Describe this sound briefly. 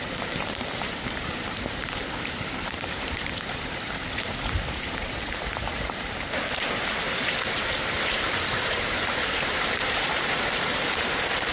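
Muddy floodwater rushing over a paved lane in rain, a steady wash of water noise with scattered raindrop ticks.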